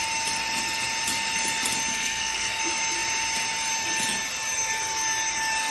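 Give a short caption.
iMMDOKIN Vacuum Pro 1 cordless handheld vacuum running in regular mode, sucking up dry oatmeal. Its motor spins up to a steady high whine over a rush of air, holds it.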